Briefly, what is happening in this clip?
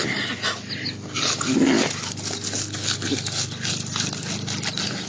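People eating watermelon slices fast: wet biting, slurping and chewing with scattered small clicks.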